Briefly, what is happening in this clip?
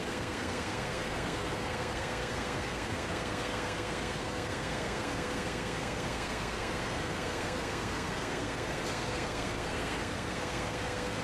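SEPTA Regional Rail electric train standing at an underground platform, running with a steady hum that holds one constant tone.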